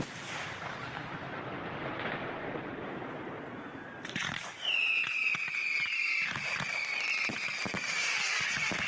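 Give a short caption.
Fireworks display: a dense run of bangs and crackling from bursting shells.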